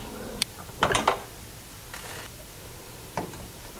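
Metal tongs and a serving spoon clinking against a crock pot and a rice pan: a quick cluster of clinks about a second in, a faint scrape, and a single knock near the end.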